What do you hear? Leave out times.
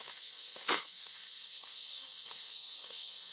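A loud, steady, high-pitched chorus of cicadas.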